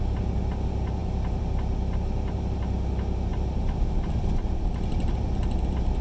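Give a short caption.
Steady engine and road noise heard from inside a vehicle's cab while driving on a highway: a constant heavy low rumble with little change.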